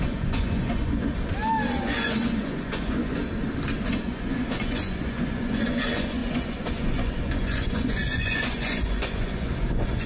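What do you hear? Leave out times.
Rajdhani Express LHB coaches rolling past slowly over a track crossover, with a steady rumble and wheels clicking over rail joints.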